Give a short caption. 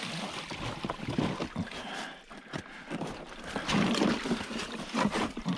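Plastic garbage can being tipped over and handled, with irregular hollow knocks and scrapes against snow and debris; it seems to hold ice.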